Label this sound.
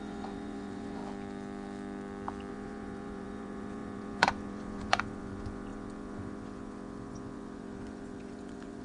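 hum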